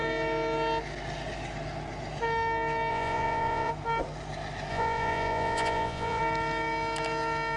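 Indian Railways diesel locomotive horn sounding a chord of several notes in repeated blasts: one of about a second, a longer one, a brief toot, then two more, the last held on.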